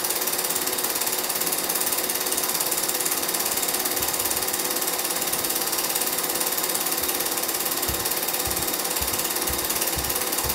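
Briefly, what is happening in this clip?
Steady mechanical clatter of a film projector running through a silent 1967 game reel.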